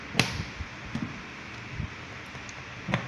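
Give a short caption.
A few light clicks and taps of multimeter test probes being handled and touched onto the test-point terminals of an amplifier trainer board.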